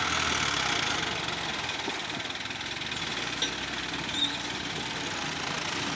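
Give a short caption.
Mahindra Arjun 555 tractor's diesel engine running steadily as the tractor drives through flooded mud.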